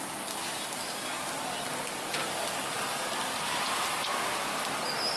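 Beef skewers sizzling on a grill: a steady hiss with scattered small pops, and a brief louder clatter near the end.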